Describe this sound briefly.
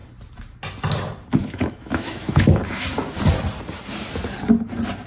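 A cardboard shipping box being cut open with scissors and handled.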